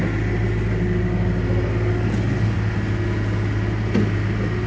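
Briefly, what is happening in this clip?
Yanmar mini excavator's diesel engine running steadily under hydraulic load as the boom and grapple work, with a steady whine riding over the hum.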